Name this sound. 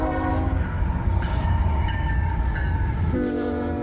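freight train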